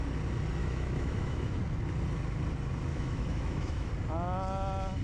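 Suzuki Big Boy 250 single-cylinder motorcycle engine running steadily on the move, with wind rushing over the handlebar-mounted camera's microphone. About four seconds in, a short held pitched tone sounds for under a second over the engine.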